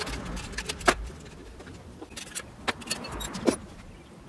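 Metal and plastic copier fuser parts being handled on a desk: light clinks and a few sharp clicks, the loudest about a second in and two more about three and three-and-a-half seconds in.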